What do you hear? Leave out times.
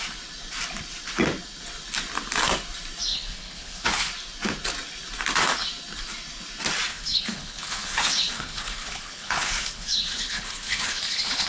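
Thin, dry tiri flatbread sheets rustling and crackling as they are lifted, folded and stacked by hand, in irregular short crackles.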